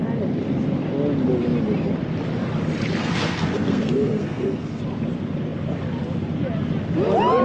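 Steady wind noise on the microphone over the low rumble of a whale-watching boat on open water, with faint passenger voices. Near the end, people start shouting excitedly as a whale breaches.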